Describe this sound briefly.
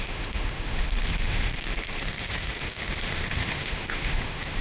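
Skis sliding and hissing through snow on a downhill run, heard from a head-mounted camera: a steady rushing noise sprinkled with many small crackles and ticks.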